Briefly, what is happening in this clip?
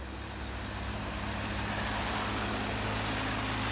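Heavy diesel trucks passing on a highway: steady engine running under load with tyre and road noise.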